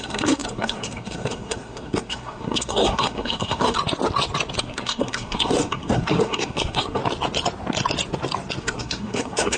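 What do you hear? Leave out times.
Close-miked eating sounds of a man chewing spicy braised fish: a dense, irregular run of wet mouth clicks and smacks.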